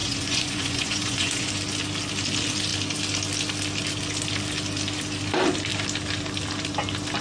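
Banana pieces, cashews and raisins sizzling in hot ghee in a small frying pan as the pan is swirled over a gas burner. There is a steady crackle throughout, and a single knock about five seconds in.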